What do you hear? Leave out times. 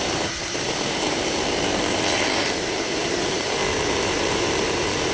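Electric hand mixer running steadily, its beaters whipping sponge-cake batter in a bowl to stiff peaks.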